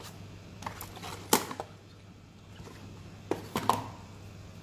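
A few light clicks and taps from a cardboard box and small circuit boards being handled on a tabletop, the two sharpest near the middle and about four seconds in, over a low steady hum.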